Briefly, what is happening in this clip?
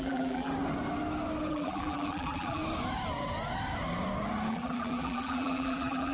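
BMW drift car's engine revving up and down through long slides.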